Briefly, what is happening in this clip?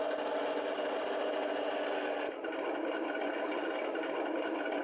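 Simulated tank engine running from the speaker of a 1:16 RC tank's IBU 3 sound unit, mixed with the whir and rattle of its tracks and gearbox as it drives.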